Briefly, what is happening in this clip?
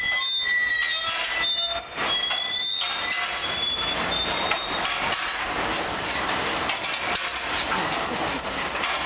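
Jean Tinguely's Heureka (1964), a kinetic sculpture of scrap metal and wheels, running: a continuous rattling and clanking of metal parts, with high squeals from turning wheels and joints that come and go.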